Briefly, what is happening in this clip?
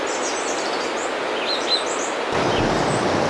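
Several songbirds singing in woodland, rapid trills and scattered chirps over a steady background hiss.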